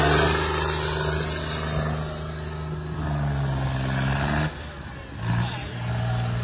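John Deere tractor's diesel engine revving hard under load while the tractor is spun on loose soil, its pitch rising and falling with the throttle. The engine note drops off sharply about four and a half seconds in, surges briefly, then carries on.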